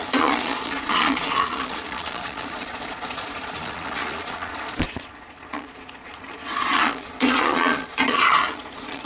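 Flat metal spatula stirring and scraping thick, granular kalakand mixture around an aluminium pot, scraping it off the sides, in repeated strokes over a faint sizzle of ghee. A single sharp click sounds about halfway through, followed by a briefly quieter stretch.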